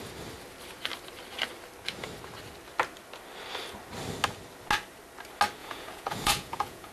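Lenovo IdeaPad C340 bottom case being pried off. A few faint clicks are followed, about four and a half seconds in, by three sharp snaps roughly half a second to a second apart as the case's retaining clips let go.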